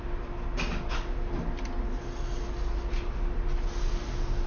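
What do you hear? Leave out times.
A small countertop oven's hinged door is opened with a couple of light clicks.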